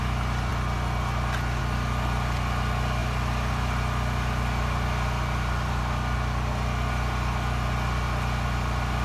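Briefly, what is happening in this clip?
Steady machine hum that does not change in level or pitch.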